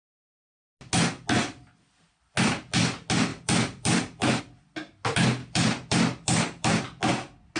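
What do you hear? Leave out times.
Claw hammer driving nails into the box joints of a wooden beehive deep super.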